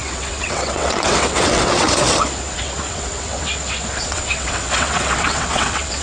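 Footsteps and rustling on a dirt riverbank, with a loud scuffing rustle from about one to two seconds in, then scattered light steps and rustles. Under it runs a steady high-pitched insect buzz.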